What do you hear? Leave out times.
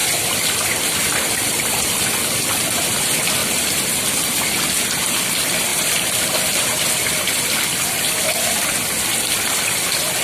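Pond water trickling and splashing steadily.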